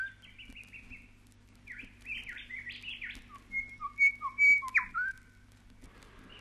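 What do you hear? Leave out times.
Grey shrike-thrush (Colluricincla harmonica) singing.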